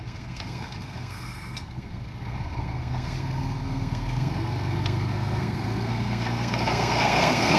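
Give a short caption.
Heavy diesel construction machinery running with a steady low engine hum.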